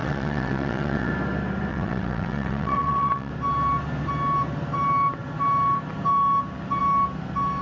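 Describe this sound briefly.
Ford F550 bucket truck's 6.8-litre V10 gas engine running.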